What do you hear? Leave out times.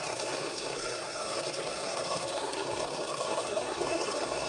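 Bench grinder running steadily.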